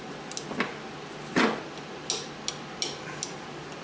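Metal-on-metal clinks and clicks of a hand tool working at the cotter pin of a steel roller chain's half link, about half a dozen sharp taps, the loudest about one and a half seconds in.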